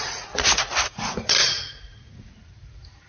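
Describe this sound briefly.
A hand socket ratchet clicking in quick runs on a bolt under the car.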